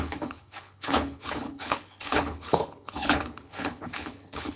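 Metal spatula stirring puffed rice into jaggery syrup in a non-stick pan: a quick, irregular run of scraping, rustling strokes, about two or three a second, that stops shortly before the end.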